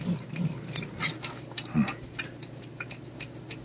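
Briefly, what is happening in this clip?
A cat licking a Churu-style paste treat from a squeezed tube: faint, quick wet tongue clicks and smacks. A low rumble comes and goes underneath.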